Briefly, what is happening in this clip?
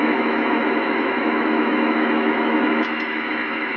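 Grundig CBH 2000 CB radio's loudspeaker putting out steady radio static.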